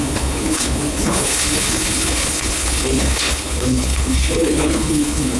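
Marinated pork skewers and chicken sizzling on an electric grill, with a few sharp clicks of metal tongs against the grill rack.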